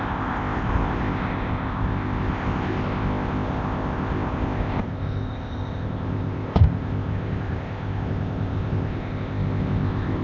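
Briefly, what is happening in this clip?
City street traffic: cars passing with a steady wash of road and tyre noise.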